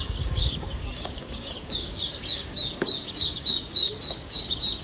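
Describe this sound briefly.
A group of domestic ducklings peeping.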